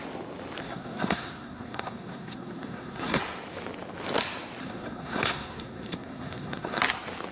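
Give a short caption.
Schrade Makhaira brush sword, a machete-like steel chopping blade, hacking into a thin green sapling.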